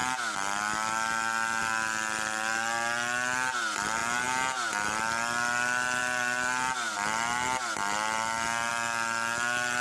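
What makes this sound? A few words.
chainsaw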